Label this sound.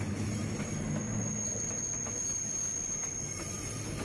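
diesel train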